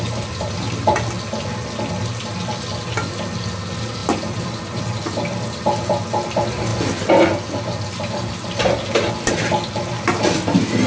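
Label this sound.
frying food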